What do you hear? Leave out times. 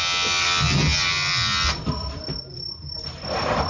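Electric hair clippers running with a steady buzz as they cut short hair, the pitch wavering slightly as the blade meets the hair.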